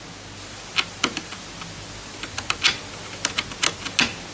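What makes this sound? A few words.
soldering iron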